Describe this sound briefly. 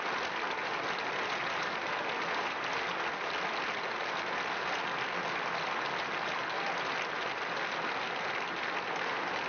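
Large audience applauding steadily, a dense even clapping that neither builds nor fades.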